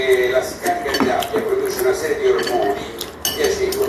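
Metal fork and knife clinking and scraping against a ceramic plate while cutting pizza, with a few sharp clinks.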